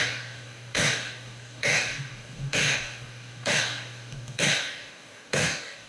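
A felling wedge being pounded into the back cut of a tree: seven sharp knocks, about one a second, each with a short ringing decay. The blows drive the wedge in to lift a back-leaning tree and tip it over against its lean.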